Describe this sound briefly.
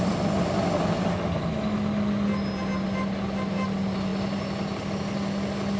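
Caterpillar C13 ACERT diesel engine of a NABI 416.15 transit bus heard from on board, running loud with a steady low drone.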